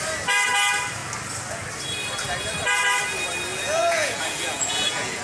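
A vehicle horn sounds two short honks, about half a second in and again about two seconds later, over the steady noise of street traffic.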